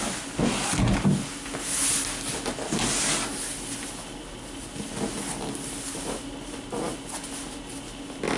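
Cardboard box being handled on a desk: a few knocks and a low thump about half a second in, then light scraping and rustling of the cardboard, with more handling knocks near the end.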